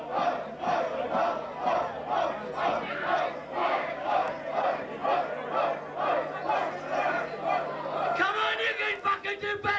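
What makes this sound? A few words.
crowd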